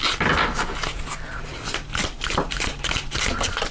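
A deck of tarot cards shuffled by hand: an irregular run of quick card slaps and flicks.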